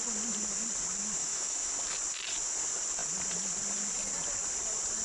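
Steady, high-pitched chorus of insects trilling without a break, with faint voices low underneath and a short noisy rustle about two and a half seconds in.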